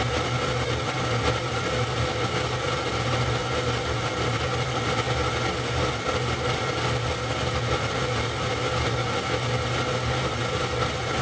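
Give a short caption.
Super 8 film projector running: a steady mechanical hum with several fixed tones, unchanging throughout.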